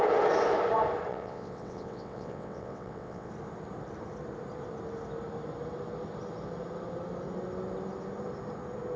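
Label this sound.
train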